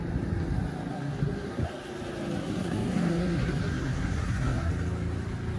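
A motor vehicle's engine running close by as a low, steady hum, growing louder a couple of seconds in and easing off near the end.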